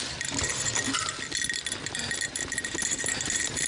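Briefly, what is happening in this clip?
Mountain bike rattling and clattering down a rocky trail, chain, frame and tyres knocking over the rocks in a dense, continuous stream of knocks.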